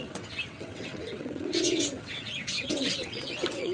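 Caged domestic pigeons cooing over and over, a series of low rolling coos that rise and fall.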